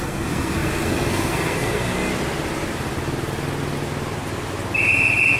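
Street traffic: cars and motorcycles passing with a steady engine hum, and a short high-pitched beep about four and a half seconds in.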